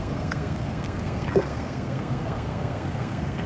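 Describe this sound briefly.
Steady rush of floodwater running across a road.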